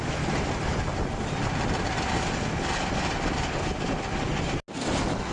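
Wind rushing over the microphone with steady road and traffic noise from riding along a busy road. The sound drops out for an instant about four and a half seconds in.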